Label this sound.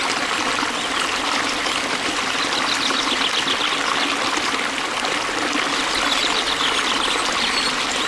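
water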